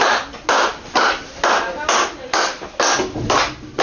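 Hands clapping in a steady rhythm, about two claps a second, each ringing briefly in a small room.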